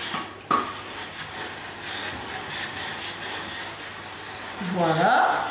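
Calor steam-generator iron hissing steam as it glides along a cotton sleeve. The hiss starts abruptly about half a second in and holds steady for about four seconds. A brief bit of a woman's voice comes near the end.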